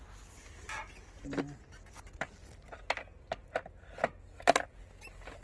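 A run of about eight or nine sharp, irregular clicks and knocks, the loudest near the end, as the plastic seed hoppers on a walk-behind multi-row vegetable seeder are handled and set in place.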